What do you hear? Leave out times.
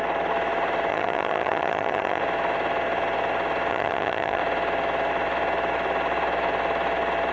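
Steady mechanical whir of a home-movie film projector running, with a constant high-pitched tone over an even hum.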